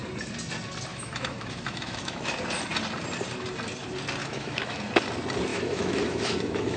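A loaded shopping cart being pushed along: its plastic basket, metal frame and the ceramic pieces inside rattle with many small clicks, with one sharp click a little before five seconds in and the rolling noise a little louder over the last two seconds.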